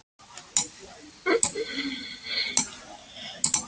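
Computer mouse button clicking: single sharp clicks spaced about a second apart, then three quick clicks near the end.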